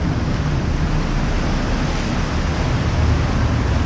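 Steady drone of a tour boat's engine under way, mixed with wind on the microphone and the rush of water.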